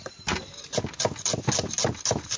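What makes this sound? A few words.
rice pouring, knife chopping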